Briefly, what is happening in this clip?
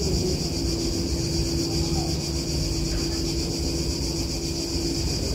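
Steady high-pitched chirring of insects, over a faint steady hum and a low rumble.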